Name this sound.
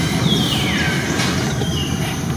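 monkey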